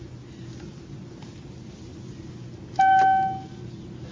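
Airliner flight-attendant call chime: a single bright ding about three seconds in, fading out in under a second, over a steady low cabin hum.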